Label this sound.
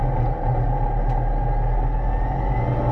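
aircraft engine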